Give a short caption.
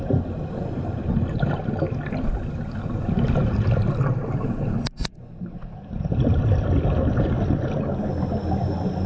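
Muffled underwater rumble and gurgle of scuba divers' exhaled bubbles and regulator breathing, picked up by a submerged camera.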